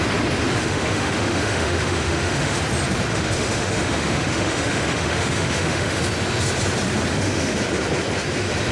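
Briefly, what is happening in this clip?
Loaded coal train's hopper cars rolling past at track side, a steady loud rumble of steel wheels on rail.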